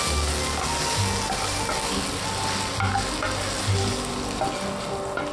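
Sautéed chicken, bell pepper and onion sizzling in a hot frying pan just after the heat is switched off, while a wooden spatula stirs and scrapes it out into a bowl with a string of sharp clicks and knocks. The sizzle thins toward the end.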